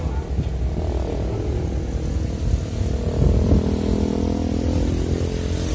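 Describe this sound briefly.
Diesel dump truck engine running as the truck drives up close.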